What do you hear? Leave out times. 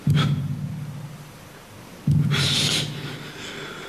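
Heavy, distressed breathing.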